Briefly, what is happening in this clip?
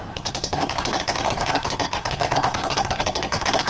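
Steady, fast typing on a computer keyboard: a dense stream of key clicks.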